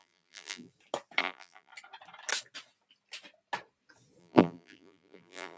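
Scattered small clicks and mouth noises of chewing chocolate, with light handling of a hardback art journal on a desk, and one sharp knock about four and a half seconds in.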